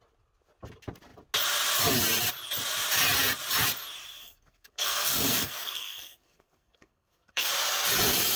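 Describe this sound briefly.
Several bursts of scraping on the sheet metal of a 1953 Chevy truck cab.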